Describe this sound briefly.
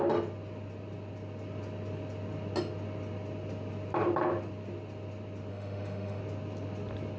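Small ceramic bowl knocked by a silicone basting brush as paprika is stirred into oil.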